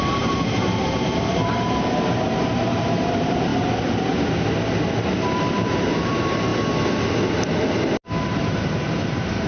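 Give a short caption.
Loud steady rumble of a train at the station.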